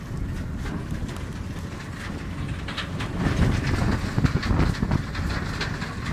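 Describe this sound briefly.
WBS500 stabilized soil mixing plant running: a steady low mechanical rumble with irregular rattling and clatter.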